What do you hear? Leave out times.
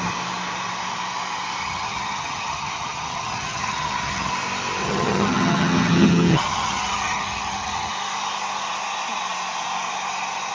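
Handheld hair dryer blowing steadily with a constant whine, drying a Siberian husky's thick coat.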